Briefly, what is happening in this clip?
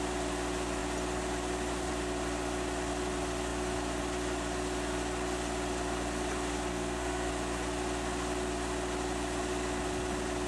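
Truxor DM 5000 amphibious tool carrier's engine running steadily at idle, with a steady hum.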